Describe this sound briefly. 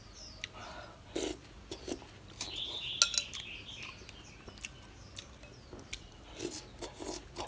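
Close-up chewing and biting of milk-dipped wafer rolls, in short scattered bouts, with a metal spoon clinking and scraping in a glass bowl of milk.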